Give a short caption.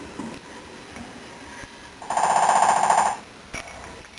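A budgie's toy ball knocking and rattling in its cage.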